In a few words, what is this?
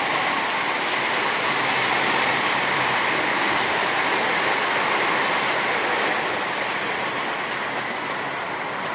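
miniature train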